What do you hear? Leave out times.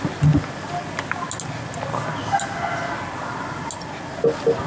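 Computer mouse clicking: about half a dozen sharp, separate clicks at irregular intervals.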